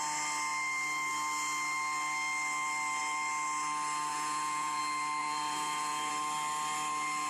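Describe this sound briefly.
Two-stroke handheld leaf blower running steadily, its engine and fan giving a loud, steady high-pitched whine over the rush of air as it blows diatomaceous earth powder across the garden.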